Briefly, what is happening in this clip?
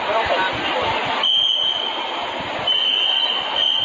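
Voices of a small crowd talking over one another amid steady background noise.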